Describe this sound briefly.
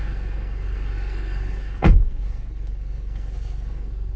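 Toyota Prado turbodiesel engine idling steadily, heard from the driver's seat.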